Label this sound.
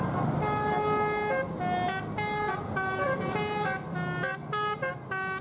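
bus horn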